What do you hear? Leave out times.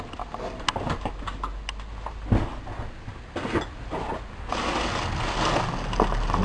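Footsteps and handling noise in a cluttered room: scattered crackles, scrapes and a few sharp knocks.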